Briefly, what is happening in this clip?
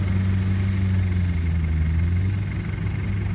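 Kubota DC70 combine harvester's diesel engine running steadily under harvesting load.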